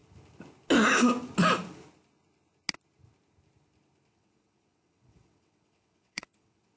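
A person coughs twice in quick succession about half a second in, then two sharp single clicks follow, about three and a half seconds apart, from a computer mouse switching tabs.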